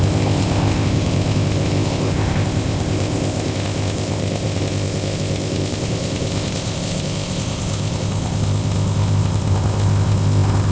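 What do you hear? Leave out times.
Fairchild Metroliner's twin Garrett TPE331 turboprop engines running at taxi power: a loud, steady low propeller drone.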